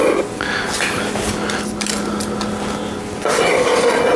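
Chef's knife scraping habanero seeds and scraps across a cutting board: scraping at the start and again near the end, with a few light knocks of the blade in between.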